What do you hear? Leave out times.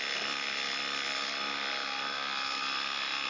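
Ryobi impact driver hammering steadily as it drives a 4-inch lag screw into a wooden log round with no pilot hole, turning it through a socket adapter.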